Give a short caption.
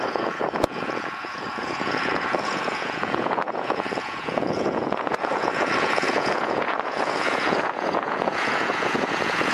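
Volvo BM 2250 farm tractor's diesel engine running as the tractor drives along a road and turns onto gravel.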